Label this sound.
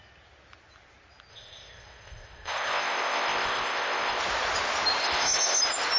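birds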